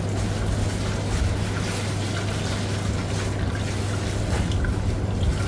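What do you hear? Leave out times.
Kitchen tap running in a thin stream onto diced pomelo pith in a plastic colander, splashing as hands squeeze and rinse the pith under it, with a steady low hum beneath.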